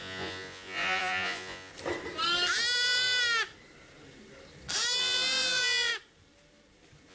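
Orphaned lambs bleating: a shorter bleat about half a second in, then two long, loud bleats of over a second each.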